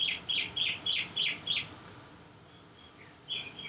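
A bird chirping: a run of six short, falling chirps, about three a second, then a softer run of quicker, higher chirps near the end.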